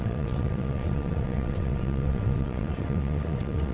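Steady cabin noise inside an Airbus A321 in flight: a low, even rumble of engines and airflow, with a faint steady hum of a few tones over it.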